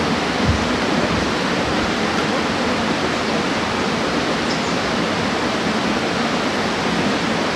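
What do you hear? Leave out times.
Mountain stream flowing over rocks, a steady rush of water.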